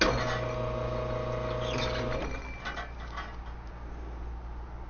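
Espresso machine pump running with a steady hum for about two seconds, then cutting off: a group-head flush before the portafilter goes in. A few light clicks and clatter follow.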